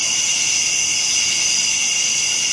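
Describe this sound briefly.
Steady night chorus of crickets and katydids: a continuous high trilling in several pitch layers, with no breaks.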